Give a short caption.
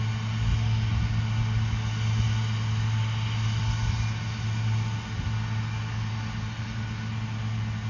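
Claas tractor running steadily at a distance while pulling a mower through grass, heard as a low, even hum.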